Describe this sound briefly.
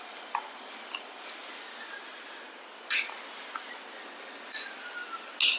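Sharp, crisp cracks of sunflower seed shells being bitten open by young macaques, with lighter clicks of seeds being picked from a plastic tray. Scattered single cracks.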